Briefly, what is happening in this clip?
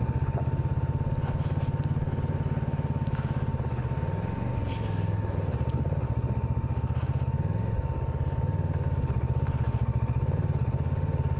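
Kawasaki Versys 650 parallel-twin engine running steadily under way.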